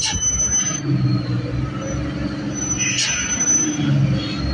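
Loaded Hino truck's diesel engine running at low speed, with its brakes squealing high twice, about a second each time, the first near the start and the second about three seconds in, each beginning with a short hiss.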